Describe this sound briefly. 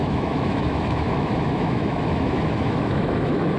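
Mountain creek rushing and splashing over boulders and small cascades: a steady, unbroken rush of water.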